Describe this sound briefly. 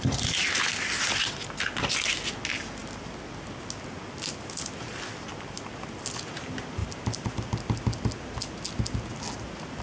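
Scattered small clicks, taps and rustling of hands working jute twine and glue.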